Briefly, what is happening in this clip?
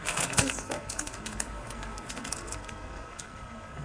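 Light clicking and crackling from handling a double cheese grater in its plastic packaging. The clicks come in two short clusters.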